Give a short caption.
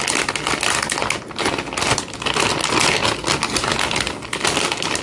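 Hands crinkling and rubbing the soft plastic wrapper of a pack of Huggies baby wet wipes, with a damp wipe rubbed over it: a dense, continuous crackle with a few short pauses.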